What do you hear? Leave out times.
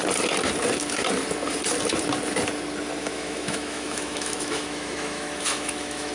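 Cardboard box and bubble-wrap packaging rustling and crinkling as an electric spray paint gun is lifted out by hand, with scattered clicks.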